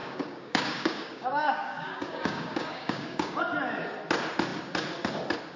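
Boxing gloves punching focus mitts: sharp smacks in quick runs of two to four, more than a dozen in all.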